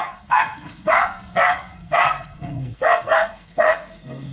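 Dog barking repeatedly at a monitor lizard, about two sharp barks a second, eight in all, then a lower steady sound in the last half second.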